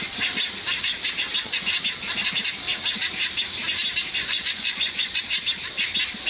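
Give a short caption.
A high-pitched chorus of calling animals, a dense, fast, steady pulsing.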